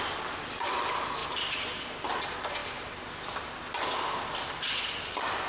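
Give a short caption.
Tennis ball struck back and forth by racquets in a rally on an indoor court.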